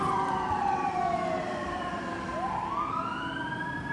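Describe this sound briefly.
Fire truck siren wailing up and down over and over.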